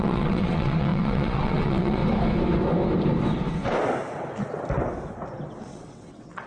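Fighter jet overhead, a loud steady jet noise that fades away about three and a half seconds in. Near the end comes a sudden loud bang.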